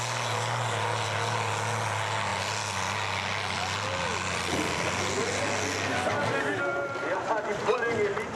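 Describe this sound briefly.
Farm-class pulling tractor's diesel engine running hard under full load while dragging a weight-transfer sled, holding a steady pitch that wavers slightly.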